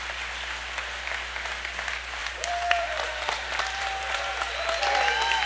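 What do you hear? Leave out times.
A small crowd applauding steadily.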